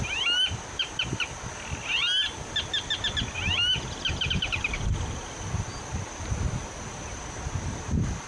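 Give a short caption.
Blackish rail (saracura-sanã) calling.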